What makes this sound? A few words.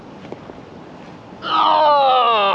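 human voice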